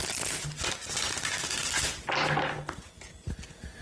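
A deck of oracle cards being riffle-shuffled by hand: a rapid flutter of card edges at the start, then a second, longer flutter about a second in, fading to a few faint card clicks near the end.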